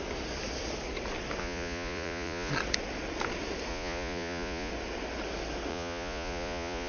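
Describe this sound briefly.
Steady rush of a flowing stream.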